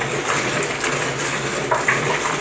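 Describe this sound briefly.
Hand milking of an Indian desi cow: jets of milk squirting from the teats into a steel bucket, a run of short, irregular squirts over a steady wash of sound.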